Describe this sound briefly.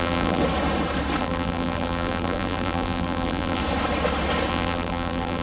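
Steady mechanical drone with a rushing wash of noise over it.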